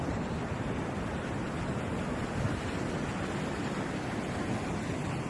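Steady roar of wind and breaking surf, with strong wind buffeting the microphone.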